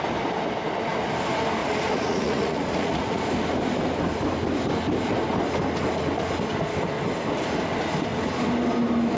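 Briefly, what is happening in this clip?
Royal Mail Class 325 electric mail train running by: a loud rumble and clatter of wheels over the rail joints.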